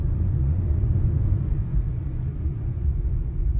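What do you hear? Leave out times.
Car engine and road noise heard from inside the cabin as a rental car is driven hard up a winding mountain road, the engine note rising and falling as the driver works the revs through the bends.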